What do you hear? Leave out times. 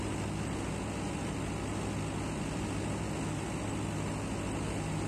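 Mahindra Novo tractor's engine running steadily under load while it drives a front-mounted crop reaper cutting standing straw.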